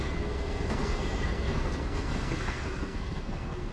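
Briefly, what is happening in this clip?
Double-stack intermodal container freight train rolling past at close range, its wheels clicking in a steady rhythm over the rail joints.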